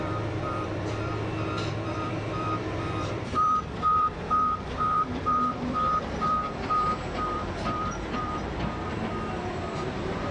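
Reversing alarm of a BelAZ 75710 mining haul truck beeping about three times a second as it backs into loading position, loudest from about three and a half seconds in. Under it runs a steady low machinery drone.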